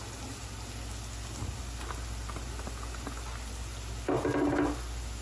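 Chopped onions frying in oil in a non-stick pan, a soft steady sizzle, with light patter as chopped green chillies are tipped in. About four seconds in comes a brief loud squeaky scrape, half a second long.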